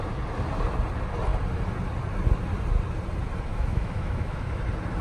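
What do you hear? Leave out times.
Steady low road and wind rumble heard inside a car's cabin at highway speed, with the windows closed.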